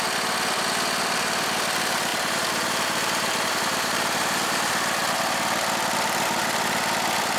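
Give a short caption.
Husqvarna YTH2448 lawn tractor's Briggs & Stratton engine running steadily at an even pitch.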